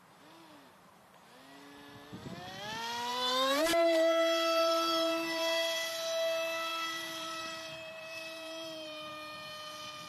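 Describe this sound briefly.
Grayson Super Megajet v2 electric motor spinning a 6x4 propeller in an RC foam Eurofighter: a high steady whine with many overtones that cuts out, falls in pitch and winds back up several times as the throttle changes.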